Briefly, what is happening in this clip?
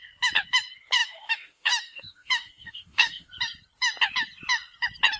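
Eurasian coots calling.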